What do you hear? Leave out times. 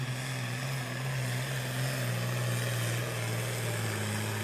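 Diesel engine of a red International Harvester hot-farm pulling tractor running flat out under load as it drags a weight-transfer sled: a loud, steady drone that holds its pitch and grows louder.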